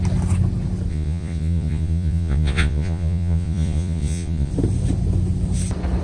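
A few light knocks of a knife on a plastic cutting board while fish are being cleaned, about two and a half seconds in and again later, over a steady low rumble.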